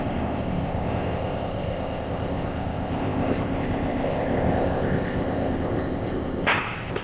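Steady high-pitched whine from the CNC control's servo power supply over a low electrical hum; the owner suspects a bad capacitor. A single sharp click near the end.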